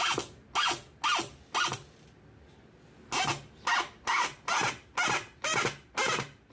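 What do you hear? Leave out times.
Cordless Makita driver driving screws into a wooden frame joint in short trigger bursts.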